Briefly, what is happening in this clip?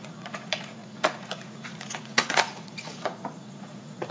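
Plastic wrapping on a hard plastic whetstone case being cut and peeled open: irregular crinkles, clicks and taps of plastic handled in the hands, over a low steady hum.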